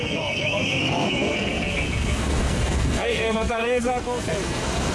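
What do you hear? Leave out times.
Wind buffeting the microphone over the rush of the sea on a ship's deck at sea.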